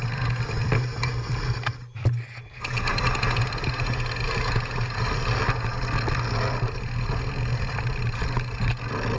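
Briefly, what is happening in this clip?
Mountain bike riding down a dirt forest trail: a steady low rumble of wind on the microphone and tyres on the ground, with the rattle and clatter of the bike over the bumps.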